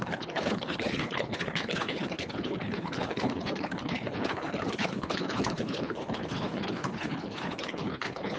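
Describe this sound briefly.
2021 Indian Scout Bobber's V-twin engine running steadily on the move, picked up by a helmet-mounted headset microphone along with wind and road noise.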